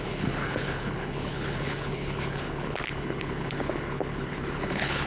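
Snow being cleared off the back of a snow-covered car, with scattered short scrapes and soft knocks, the sharpest about three seconds in. A steady low hum runs underneath.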